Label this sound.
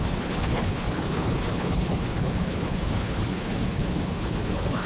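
insect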